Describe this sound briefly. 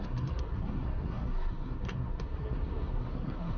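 Long-haul truck's diesel engine and road noise, a steady low drone while it rolls slowly in traffic.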